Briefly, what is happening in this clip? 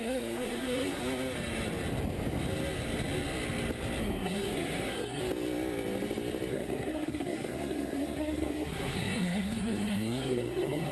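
1981 Can-Am MX-6B 400's two-stroke single-cylinder engine being ridden hard under load. Its pitch climbs repeatedly and drops back with each gear change or roll-off.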